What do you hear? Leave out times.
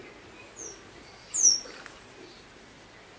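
A bird calling.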